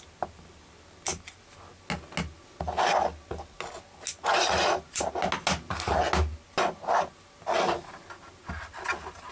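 Scissors snipping a foam-rubber strip, then hands pressing and sliding a plastic boat stand on a cutting mat and setting a plastic model hull onto it: a string of short rubbing, scraping and knocking sounds with sharp clicks in between.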